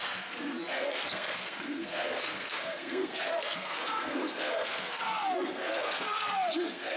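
A basketball dribbling on a hardwood court, with short sneaker squeaks and the chatter of an arena crowd.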